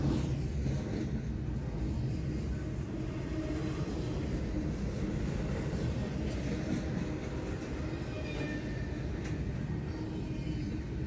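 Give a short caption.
Double-stack intermodal freight train rolling past close by: a steady, loud rumble of the cars on the rails, with occasional clacks of the wheels.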